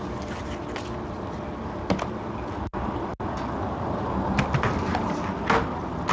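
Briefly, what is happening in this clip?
Computer keyboard and mouse handled on a tabletop.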